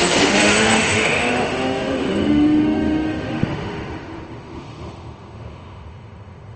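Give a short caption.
HobbyZone Carbon Cub S+ RC plane's electric motor and propeller whining up in pitch as the throttle is opened for takeoff.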